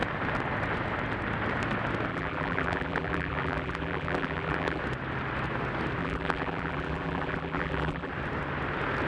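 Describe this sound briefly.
Yamaha TDM motorcycle's parallel-twin engine running at a steady cruising speed, a low even drone under heavy wind rush buffeting the bike-mounted camera's microphone.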